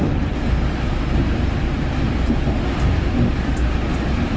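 Plasser & Theurer BDS 2000 E³ ballast distribution machine running on the track with a steady low rumble.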